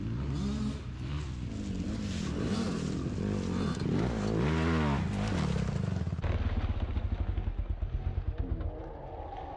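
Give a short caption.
Dirt bike engines revving, their pitch rising and falling with the throttle as bikes ride through the trail section.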